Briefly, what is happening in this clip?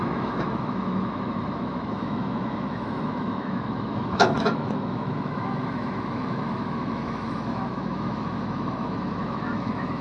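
Shantui ME210 crawler excavator's diesel engine running steadily under digging load.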